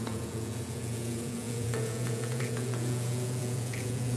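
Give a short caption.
Cable car running along its cable: a steady low mechanical hum with scattered clicks and rattles.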